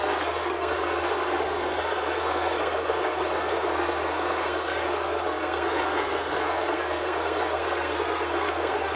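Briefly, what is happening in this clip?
Borewell drilling rig running: a loud, steady mechanical din from its engine and drilling gear, unchanging throughout, with a constant high whine on top.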